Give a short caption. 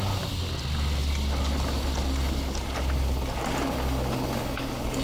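Mountain bike rolling along a dirt singletrack: a continuous low rumble of tyres on the trail.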